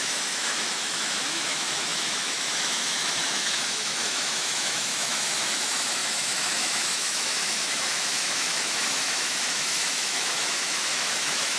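Steady rush of water from Hardraw Force, a tall single-drop waterfall plunging into its pool, together with the beck running over rocks below it.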